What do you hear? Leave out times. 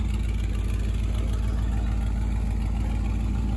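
Open-engine T-bucket hot rod running with a deep, loud exhaust note, steady as the car rolls slowly away.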